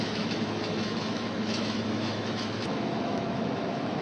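Metal shopping cart rolling across a store floor, its wheels and wire basket rattling steadily under a low hum.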